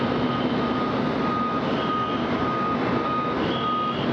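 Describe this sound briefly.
Boeing 747-400 freighter with four General Electric CF6-80C2 turbofans landing and rolling out, a loud steady jet roar.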